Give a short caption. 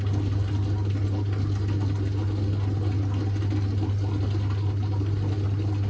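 Aquarium filter running: a steady low hum with moving water.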